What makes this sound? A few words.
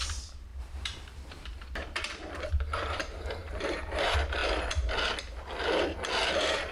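toy car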